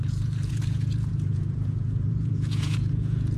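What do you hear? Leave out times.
Dry leaf litter crackling and rustling in short bursts as morel mushrooms are picked by hand from the forest floor, over a steady low rumble.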